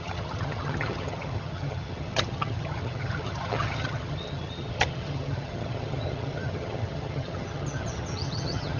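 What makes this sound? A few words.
goose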